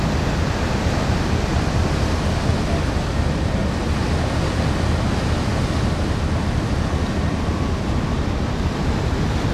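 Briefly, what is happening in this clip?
Steady rushing noise of wind and churning sea water heard from a ferry's deck, with a low steady hum of the ship's engines underneath.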